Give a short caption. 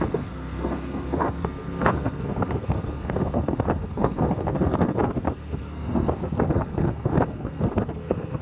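Inside a moving bus: the engine's steady low hum under constant rattling and clattering of the bus body and fittings.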